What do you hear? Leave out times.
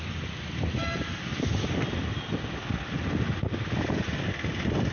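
Outdoor ambience of road vehicles with wind buffeting the microphone.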